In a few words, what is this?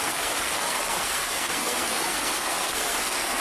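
stream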